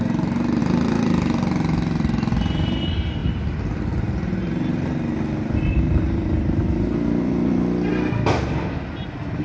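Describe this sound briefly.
Motorcycle engine running steadily.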